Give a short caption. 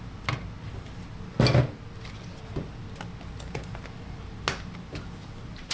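Snack-bar kitchen work.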